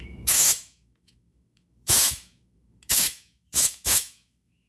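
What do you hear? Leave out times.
Compressed-air blow gun blasting a chainsaw guide bar.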